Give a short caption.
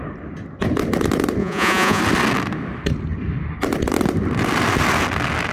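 Consumer firework cakes firing in a finale.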